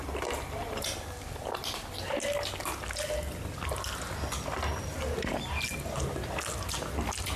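Two people eating chicken curry and paratha with their hands: irregular chewing and wet mouth clicks over a low steady hum.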